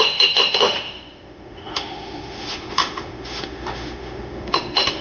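Metal spoon clinking against a tin can and a glass mason jar while scooping canned corn. There is a quick run of ringing clinks in the first second, a couple of single taps, and another run near the end.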